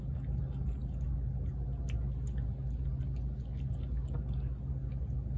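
Cat chewing wet food from a plate: faint, irregular wet clicks and smacks of eating over a steady low hum.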